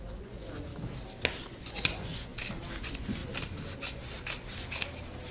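Fabric scissors snipping through a thick denim seam allowance, a crisp cut about twice a second from about one and a half seconds in: the waistband facing's seam allowance is being trimmed down to cut bulk at the waist.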